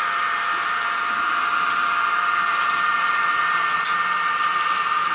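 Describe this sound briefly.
HO-scale model trains running on a layout.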